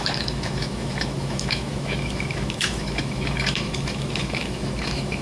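Close-miked chewing of food, with scattered small wet clicks from the mouth, over a steady low hum.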